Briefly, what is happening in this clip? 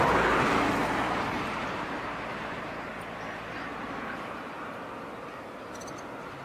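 A vehicle passing.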